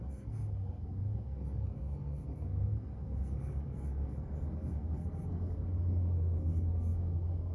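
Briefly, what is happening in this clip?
Apple Pencil tip tapping and scratching on an iPad's glass screen in many short, quick sketching strokes.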